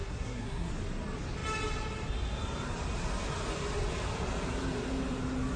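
City road traffic: a steady rumble of passing cars and buses, with a brief pitched sound about one and a half seconds in.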